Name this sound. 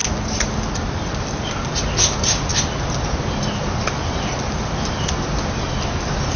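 wood fire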